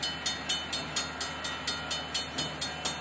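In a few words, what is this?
crossing bell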